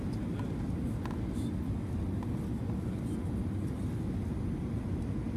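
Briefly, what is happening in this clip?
Steady rumble of jet engines and airflow heard inside the cabin of an Airbus A320 descending on approach. One brief click comes late on.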